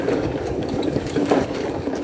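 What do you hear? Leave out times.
Pannonia P10's 250 cc single-cylinder two-stroke engine running under way on a rough dirt track.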